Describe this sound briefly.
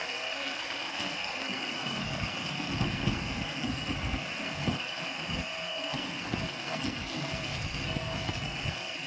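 JCB 3DX backhoe loader's diesel engine running steadily as the machine drives slowly with a loaded front bucket.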